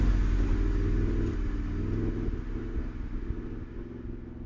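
Toyota VDJ78 Land Cruiser Troopcarrier's 4.5-litre V8 turbo-diesel running through a 3-inch exhaust as the truck drives through mud, steadily fading out.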